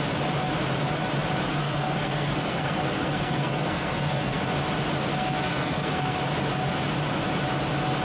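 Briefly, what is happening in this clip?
Steady whir of computer-room server fans and air cooling, with a constant low hum and a fainter higher tone running through it.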